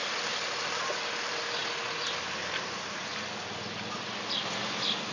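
Street traffic, with a truck's engine running close by; its low hum grows louder about two seconds in.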